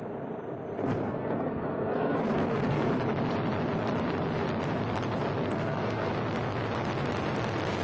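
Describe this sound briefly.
Ariane 5 rocket at liftoff: its Vulcain main engine and two solid rocket boosters give a steady, dense roar.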